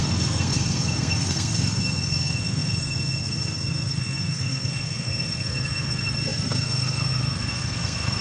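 A steady low mechanical drone, like a motor running, with a thin steady high whine over it.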